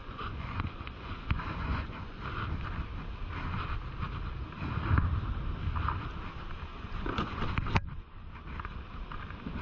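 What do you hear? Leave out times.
Wind buffeting the camera's microphone, with surf washing in the background.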